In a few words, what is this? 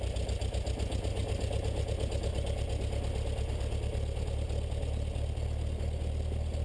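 aircraft engine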